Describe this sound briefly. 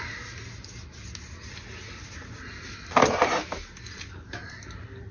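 Soft rubbing of a rag wiped around a motorcycle's rear swinging arm and shock mount.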